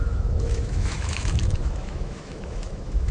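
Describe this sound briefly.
Slow, careful footsteps crunching through dry leaf litter. Wind rumbles on the microphone in two stretches.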